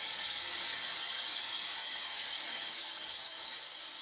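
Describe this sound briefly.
Steam locomotive blowing off steam.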